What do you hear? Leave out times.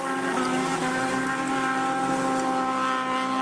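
Hatchback race car engines running hard at high revs on a dirt and grass track.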